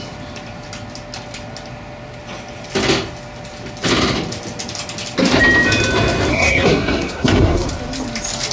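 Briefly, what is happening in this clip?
Ambience inside the cab of a stationary train.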